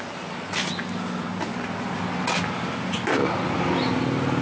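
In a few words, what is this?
motor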